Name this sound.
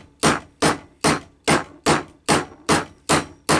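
hammer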